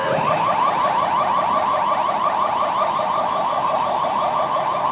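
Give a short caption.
A car alarm going off. It opens with a brief steady multi-tone pattern.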